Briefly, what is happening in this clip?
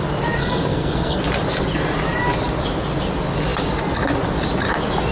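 Birds chirping faintly in short whistled notes.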